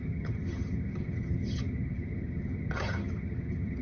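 Oracle cards being handled and set on a wooden card stand: a faint brush of card partway through and a single sharp click about three seconds in, over a steady low hum.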